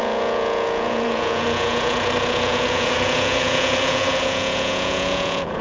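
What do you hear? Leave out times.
Ford 351 Windsor V8 in a BMW E34 race car, heard from inside the cabin on a fast lap.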